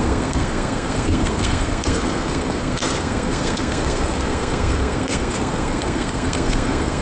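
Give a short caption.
Handling noise from aquarium air tubing and its plastic suction-cup holders: scattered light clicks and taps of plastic parts.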